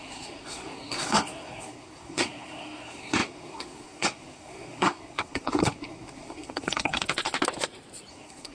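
A knife blade clicking against the bottom and rim of a baking tray as it cuts through a ganache-topped chocolate cake. Single sharp clicks come about a second apart, then a quick run of about a dozen louder clicks about three quarters of the way through.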